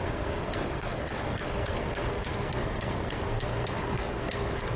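Somali cat pawing inside a covered plastic litter box: a quick, irregular run of light, sharp clicks for about four seconds, then one more near the end. It is the "air scratching" the breed is known for, scraping at the box rather than burying its waste in the litter.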